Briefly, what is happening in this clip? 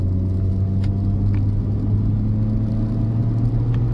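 Volkswagen Golf Mk2 1.6 petrol four-cylinder engine pulling hard from a standing start under full throttle, heard from inside the cabin.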